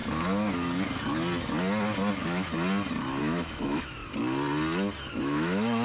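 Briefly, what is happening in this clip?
Beta 125 two-stroke enduro motorcycle engine being ridden hard, revving up and down again and again, its pitch rising and falling with each twist of the throttle and gear change.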